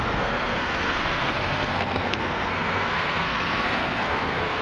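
Steady noise of car traffic passing, tyres and engines.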